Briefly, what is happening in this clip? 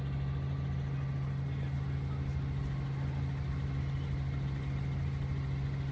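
Robinson R44 helicopter heard from inside the cabin: its six-cylinder Lycoming piston engine and rotors make a loud, steady drone with a constant low hum during lift-off and climb-out.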